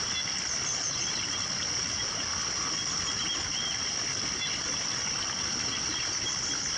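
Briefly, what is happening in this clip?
Rural nature ambience: a steady high-pitched drone over a soft hiss.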